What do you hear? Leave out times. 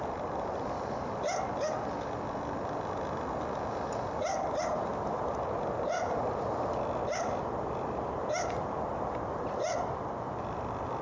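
Short animal calls repeated about twenty times at irregular intervals, sometimes in close pairs, over steady background noise.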